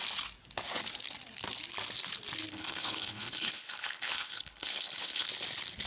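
Clear plastic shrink wrap crinkling and tearing as it is peeled by hand off a Blu-ray case: a busy run of crackles, pausing briefly under half a second in.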